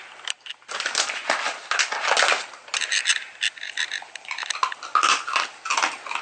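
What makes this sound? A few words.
dog chewing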